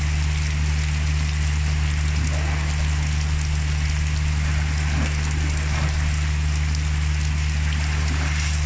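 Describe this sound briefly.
Steady rain falling on muddy ground and puddles, an even, unbroken patter, with a steady low hum underneath.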